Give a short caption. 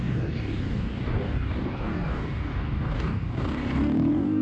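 Motocross bike engine ridden hard round a dirt track, its pitch climbing and dropping again and again as the throttle is opened and rolled off. A constant low rumble of wind on the microphone runs underneath.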